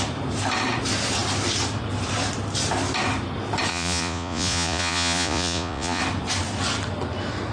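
Silicone spatula scraping and stirring semolina as it roasts in a non-stick kadai, in repeated strokes about twice a second, over a steady low hum. The semolina is nearly roasted golden, its raw taste cooked out.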